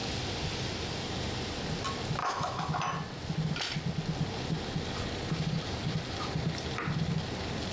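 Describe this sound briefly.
Crushed garlic and shallots frying in olive oil on low heat in a non-stick pan, a steady sizzle.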